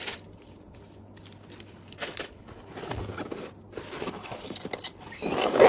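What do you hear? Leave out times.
Paper and cardboard rustling as a cardboard mailer box is packed and its lid folded shut by hand.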